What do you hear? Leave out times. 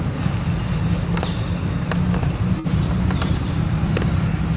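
Insects chirring: a steady high-pitched buzz that pulses rapidly without a break.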